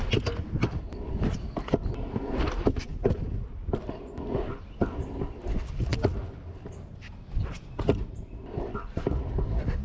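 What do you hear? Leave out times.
Stunt scooter wheels rolling over concrete pavement: a steady low rumble broken by repeated sharp clacks.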